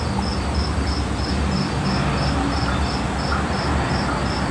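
A cricket chirping steadily, about four short high chirps a second, over a low, steady city rumble.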